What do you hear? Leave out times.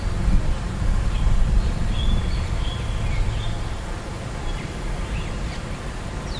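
Birds chirping now and then over a steady low rumble.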